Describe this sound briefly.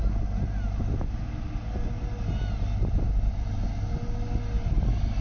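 JCB tracked excavator's diesel engine running steadily under load as it digs and swings, with a few brief knocks.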